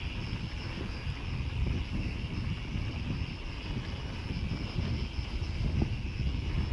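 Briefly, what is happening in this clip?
Wind buffeting the microphone over the rumble of a downhill mountain bike rolling fast over a dirt trail.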